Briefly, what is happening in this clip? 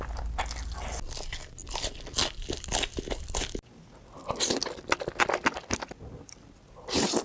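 Close-miked ASMR eating sounds: repeated crunchy bites and chewing, across several eaters and foods, starting with crunchy fried chicken.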